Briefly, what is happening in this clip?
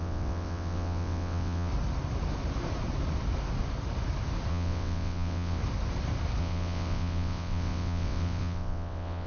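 A motorboat under way: a steady low rumble of the motor and rushing water, with wind buffeting the microphone.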